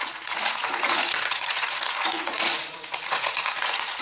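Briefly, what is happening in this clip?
An egg sizzling and crackling as it fries in hot oil in a kadhai, with a slotted metal spatula scraping and pushing it across the pan.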